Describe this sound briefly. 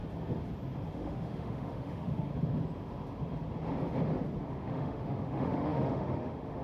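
Inside the carriage of a Kawasaki-Sifang C151B metro train running on the line.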